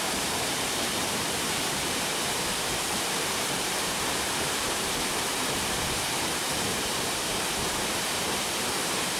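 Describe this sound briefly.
Waterfall rushing: a steady, loud wash of falling water that does not change.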